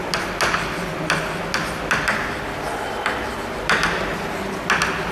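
Chalk writing on a chalkboard: about a dozen faint, short, sharp taps and scrapes at irregular intervals as the letters are formed.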